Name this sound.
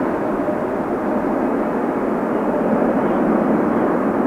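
jet engine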